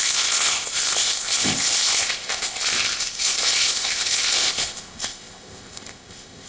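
Thin clear plastic wrap crinkling as a projector remote control is worked out of its bag, stopping about four and a half seconds in; one click follows.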